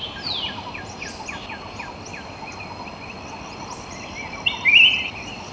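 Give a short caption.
A chorus of wild birds calling and chirping.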